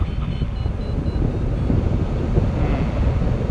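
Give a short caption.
Steady, loud wind buffeting the camera microphone as a tandem paraglider flies through the air, a continuous low rumble.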